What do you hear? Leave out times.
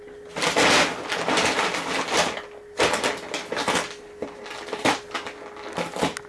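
Paper leaf bag rustling and crinkling in irregular bursts as a cat paws at it, climbs onto it and pushes into it, with a few sharp clicks, over a steady hum.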